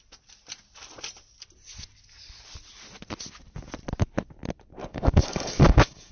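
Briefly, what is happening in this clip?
Handling noise from a phone camera being moved and propped up: rubbing and scraping with sharp clicks.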